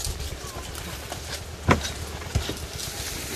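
Wind rumbling on the microphone, with scattered light knocks and rustles as coconut fronds and wooden poles are handled on a hut's roof frame; the sharpest knock comes about one and a half seconds in.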